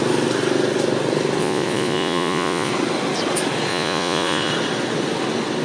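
Steady low outdoor rumble of background noise, with a few faint short high chirps and ticks.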